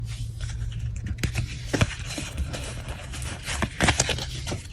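Pokémon trading cards being slid and shuffled through in the hands: faint papery rustling and flicks of card against card, with a couple of louder snaps about two and four seconds in.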